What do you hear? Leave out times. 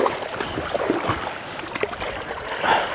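Fast, shallow river water running over stones, with small irregular splashes and laps.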